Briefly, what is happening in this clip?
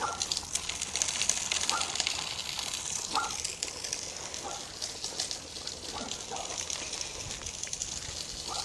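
Footsteps and the rustle and scuffing of a handheld phone while walking outdoors, a steady crackly hiss broken by many small ticks and clicks.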